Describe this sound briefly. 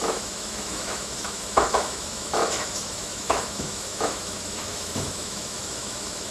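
A plastic food bag being handled, with scattered rustles and short clicks over a steady low hum.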